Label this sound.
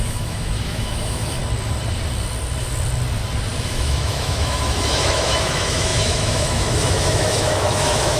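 jet engine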